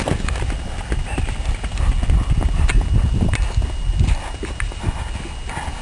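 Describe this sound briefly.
Hoofbeats of a Paso Fino stallion running and bucking on sand: uneven dull thuds over a constant low rumble.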